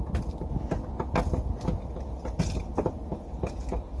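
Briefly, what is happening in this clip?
Chickens pecking and scratching in wood shavings on the wooden floor of a brood box.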